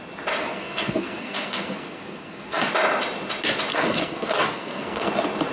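Small objects being handled on a tabletop: a run of short clicks, knocks and scrapes that starts about half a second in and gets busier and louder about two and a half seconds in.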